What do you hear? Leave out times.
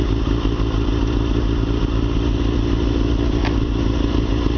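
Suzuki GSX-R1000 inline-four running at low revs as the bike rolls slowly. The engine note falls and settles into a steady low-speed run.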